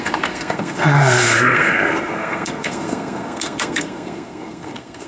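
A short low murmur about a second in, then a few sharp, single clicks of a computer mouse as the PC is being shut down.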